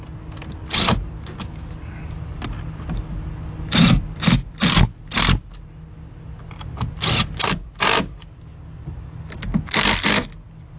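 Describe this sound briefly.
Cordless electric screwdriver driving the screws of an air filter housing cover, in about a dozen short whirring bursts, some coming in quick runs of two or three.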